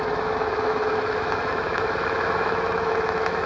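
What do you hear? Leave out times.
UH-60 Black Hawk helicopter, its rotor and twin turbine engines running loud and steady.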